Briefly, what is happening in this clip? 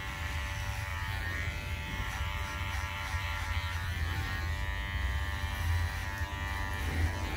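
Electric hair clippers fitted with a 4.5 mm guard, buzzing steadily as they cut the short hair on the sides of a head, the level rising and dipping slightly as the blade moves through the hair.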